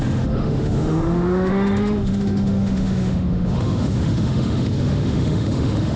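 Motorcycles riding in a group, with heavy wind rush and engine rumble on the bike-mounted microphone. About a second in, an engine revs up with a rising note, then holds a steady note for a couple of seconds.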